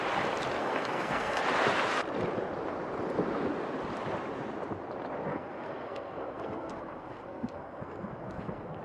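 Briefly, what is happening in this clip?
Wind buffeting the microphone and water washing against a kayak hull, a steady rushing noise with scattered small ticks and splashes.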